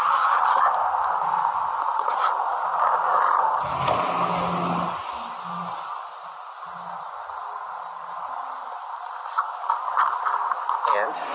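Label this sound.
paper packaging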